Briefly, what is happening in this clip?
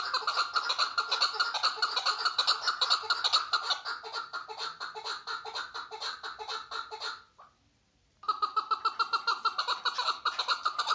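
Chukar partridge calling.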